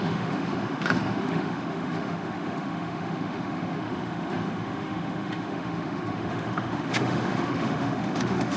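Steady low hum in the background, with a few light clicks as a metal ball chain is dragged through wet acrylic paint and lifted off the canvas.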